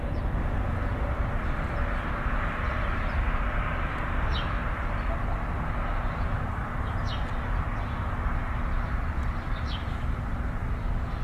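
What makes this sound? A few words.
bird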